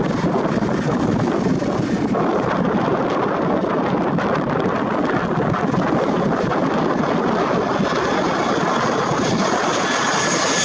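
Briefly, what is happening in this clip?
Airbus A320's CFM56 turbofan engines on landing approach.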